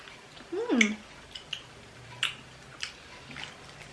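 Mouth sounds of chewing sour gummy candies: soft wet clicks every so often. About a second in comes a short hummed 'mm' that falls in pitch.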